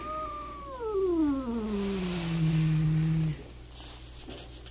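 A cat's long hostile yowl at a rival cat: one drawn-out call that rises briefly, then slides slowly down in pitch into a low growl, stopping about three and a half seconds in.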